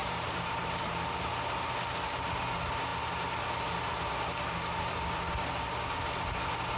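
Steady low mechanical hum, even in level, with a faint steady higher tone above it.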